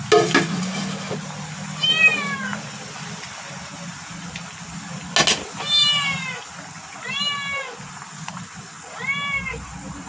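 A domestic cat meowing four times, each meow rising then falling in pitch. A couple of sharp knocks come near the start and again about halfway through.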